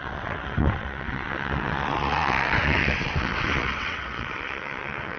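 Wind buffeting the microphone, with one sharp bump about half a second in, while a distant rushing noise swells and fades in the middle, as of a vehicle passing.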